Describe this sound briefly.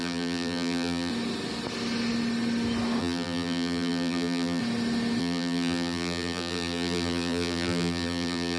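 Mikron VCE 500 vertical machining centre running: a steady electric hum with a constant whine.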